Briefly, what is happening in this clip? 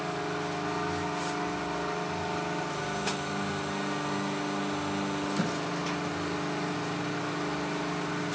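Paper plate press machine running: a steady hum from its electric motor with three sharp clicks.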